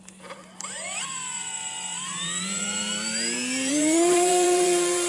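Sky Hunter RC plane's electric motor and propeller spooling up for a one-person hand launch: a whine starts about a second in, rises in pitch as the throttle comes up and the plane is thrown, then holds steady and loudest near the end.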